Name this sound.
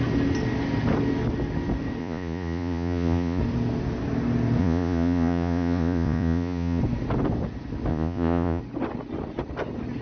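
motorboat engine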